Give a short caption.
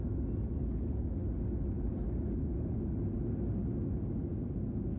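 Boeing 737-800 cabin noise on the landing rollout: a loud, steady low roar of the CFM56-7B engines and the wheels on the runway.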